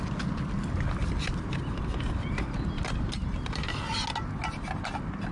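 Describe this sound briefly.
Metal mess tin handled and opened, its lid clicking and clinking several times, with some short metallic rings, over a steady low rumble.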